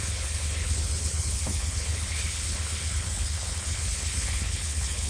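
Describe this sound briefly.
Aerosol spray-paint can spraying.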